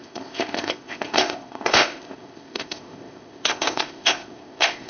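Sharp plastic clicks and knocks at irregular intervals as the battery cover of a WAP Robot W100 robot vacuum is handled and snapped back over its battery compartment, the loudest about one and a half seconds in.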